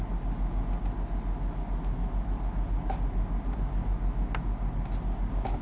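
A handful of sharp computer mouse clicks, including a quick double-click about half a second in, over a steady low electrical hum.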